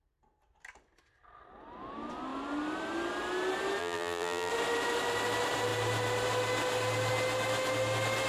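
Bitmain Antminer S19j Pro's cooling fans spinning up after power-on: a couple of clicks, then a whine of several tones that rise in pitch and grow louder before settling into a steady high fan drone. A low pulsing hum joins about five seconds in.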